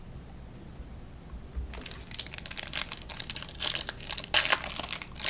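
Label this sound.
card pack wrapper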